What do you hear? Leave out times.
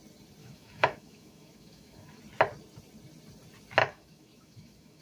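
Kitchen knife chopping through a yellow summer squash onto a wooden cutting board, cutting it into rounds about an inch thick.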